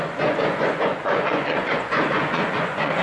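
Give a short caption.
Steam locomotive 218A working under steam as it hauls its carriages away.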